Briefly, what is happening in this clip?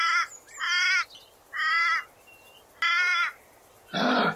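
Animal calls repeating loudly.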